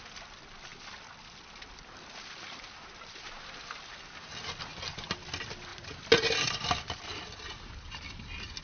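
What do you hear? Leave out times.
Charcoal and wood fire crackling and hissing under a rotisserie drum of fish.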